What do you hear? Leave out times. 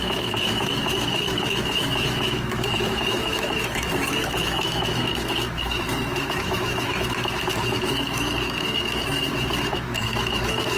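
A wire whisk beating instant coffee, sugar and hot water by hand in a ceramic plate, whisking steadily without a pause. The mixture is still dark and thin, early in beating it toward a Dalgona foam.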